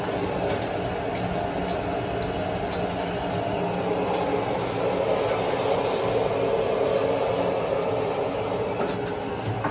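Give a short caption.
Gas wok burner running at high flame with a steady rush, while a metal ladle clinks and scrapes against the wok as food is stir-fried.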